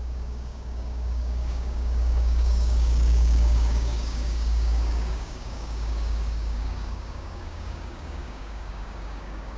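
Street traffic noise: a steady low rumble, with a vehicle passing close that swells and peaks about two and a half to four and a half seconds in, then fades.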